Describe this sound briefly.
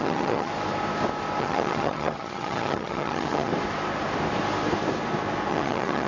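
Small fishing boat under way: its engine running steadily beneath a loud rush of wind on the microphone and water along the hull.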